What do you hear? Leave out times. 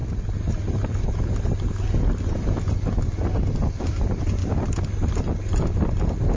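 Heavy wind noise buffeting the microphone of a camera riding on a moving vehicle, a steady low rumble.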